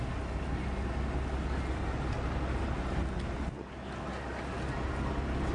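Wind buffeting the microphone over the steady run of a sportfishing boat's engine and water rushing along the hull. The low rumble drops away briefly about three and a half seconds in.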